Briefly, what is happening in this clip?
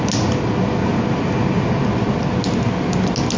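Handling noise: scattered small clicks and crinkles as a hand-held 3D-printed plastic assembly wrapped in a plastic bag is turned about.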